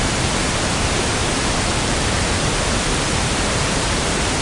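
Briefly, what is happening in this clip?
Pink noise: a steady, even hiss spread across all pitches, with no change in level.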